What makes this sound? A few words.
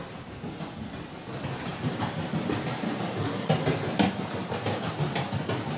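clattering noise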